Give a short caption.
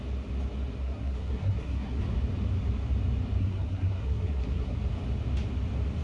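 City bus engine running, heard from inside the moving bus, with a steady low rumble of the cabin.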